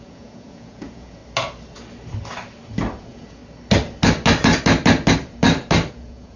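A paper cup packed with mashed potatoes, turned upside down on a ceramic plate, being tapped to unmould it: a few light knocks and scrapes, then a quick run of about nine sharp knocks, roughly four a second, in the second half.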